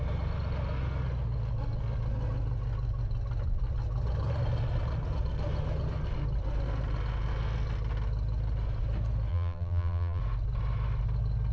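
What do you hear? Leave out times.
Lifted Jeep's engine running at low revs as it crawls over a boulder ledge in low range.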